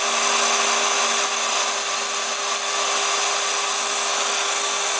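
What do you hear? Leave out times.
Small CNC router milling Depron foam.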